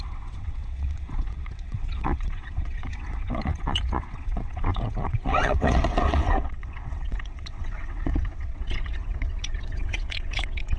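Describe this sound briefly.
Underwater sound picked up through a camera's waterproof housing: a steady low rush of water with gurgling and crackling bubbles, broken by several short, loud swishes as the diver moves and hauls on a taut speargun line.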